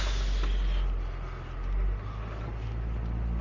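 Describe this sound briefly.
A VW T3 Syncro van's engine running steadily in a low gear, heard from inside the cab.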